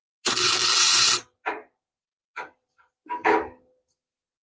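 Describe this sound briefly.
Welder's arc crackling in separate short bursts on steel.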